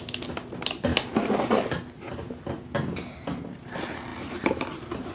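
Hands handling a homemade cardboard vending machine: scattered light taps, clicks and scrapes of cardboard, with pauses between them.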